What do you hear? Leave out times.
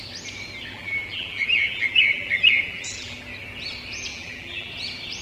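Small birds chirping and singing.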